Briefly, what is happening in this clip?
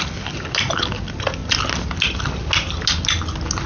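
Two people biting and chewing battered fried chicken: many sharp, irregular crunches of crisp batter breaking, with chewing in between.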